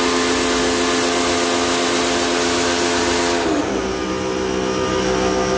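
Electric pressure washer running, its motor and pump humming steadily under the hiss of the water jet spraying an air-conditioner condenser coil. A little over halfway through the spray stops: the hiss falls away and the motor's hum drops to a lower pitch and keeps running.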